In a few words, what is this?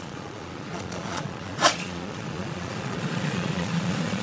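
traffic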